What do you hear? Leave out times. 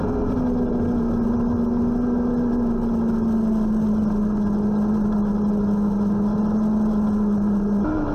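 Restrictor-class winged micro sprint car's engine heard from inside the car while racing on a dirt track.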